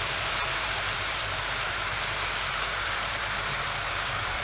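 OO gauge model freight train of yellow bogie wagons running past: a steady rolling rattle of small metal wheels on the track, with a low hum beneath.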